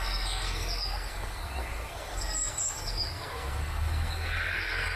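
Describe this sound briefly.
A chorus of small birds chirping and singing, with many short, overlapping calls throughout.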